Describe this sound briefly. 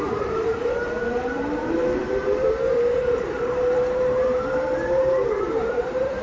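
Dutch public warning siren test: a modulator siren sounds a held tone that climbs slowly in pitch, with repeated rising-and-falling wails sweeping over it.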